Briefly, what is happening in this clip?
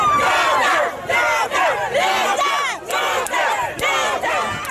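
A dense crowd of party supporters shouting and cheering, with many excited voices overlapping loudly.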